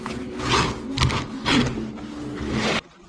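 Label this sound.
paint roller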